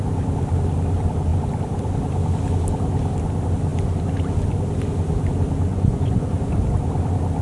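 Cabin cruiser's engine running steadily as the boat moves slowly across the water: an even, low drone.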